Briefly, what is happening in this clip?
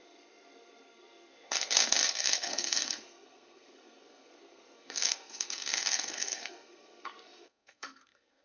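Stick (arc) welder striking and burning short tack welds on steel tube.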